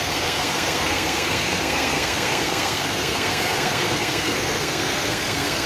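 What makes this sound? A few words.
rain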